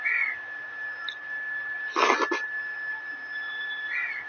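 Eating rice and dal by hand, close-miked: one short, loud eating noise about halfway through, with a faint brief chirp near the start and another near the end. A steady high-pitched whine runs underneath.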